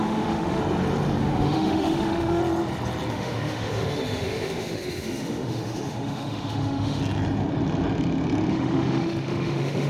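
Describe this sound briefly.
Field of vintage stock cars, V8s and inline-sixes, racing around a short oval. Their engines run continuously, and the engine note rises and falls as cars pass and accelerate out of the turns.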